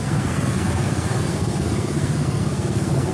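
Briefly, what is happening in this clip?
Steady low motor rumble, like engine noise from vehicles.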